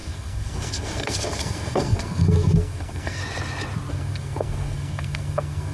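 Scattered small clicks and knocks of hands working a camshaft position sensor into its bore in the cylinder head, with a few louder knocks about two and a half seconds in. A low steady hum sets in about two-thirds of the way through.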